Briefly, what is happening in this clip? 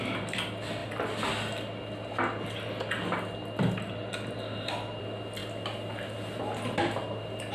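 Eating rice and curry by hand from a stainless steel plate: fingers mixing and scooping the wet food with soft squishing, and scattered clicks of fingers against the steel plate, with chewing as the food goes to the mouth.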